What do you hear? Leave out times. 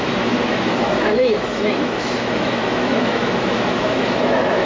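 Busy café background din.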